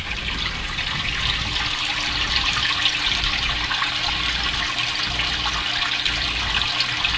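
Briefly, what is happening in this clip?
Water running in a goldfish aquarium.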